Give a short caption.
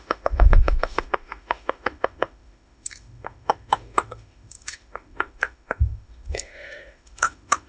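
Dry mouth sounds close to the microphone.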